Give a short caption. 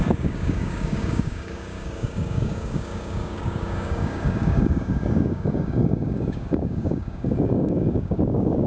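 A small wooden motorboat's engine running steadily while under way.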